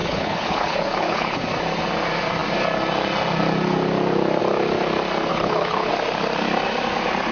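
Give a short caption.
Helicopter flying low overhead.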